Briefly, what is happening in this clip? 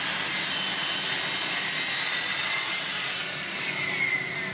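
Festool TS55 plunge tracksaw cutting a rebate along the edge of a thick solid cherry benchtop, with its dust extractor running.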